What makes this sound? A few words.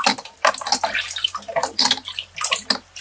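water tap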